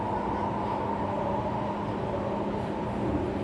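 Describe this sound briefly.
MTR M-Train running, heard from inside the carriage: a steady rumble of wheels and car body with a constant hum.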